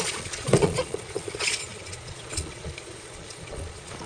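Boat engine idling low, with a few splashes from a hooked dogtooth tuna thrashing at the surface beside the hull in the first couple of seconds.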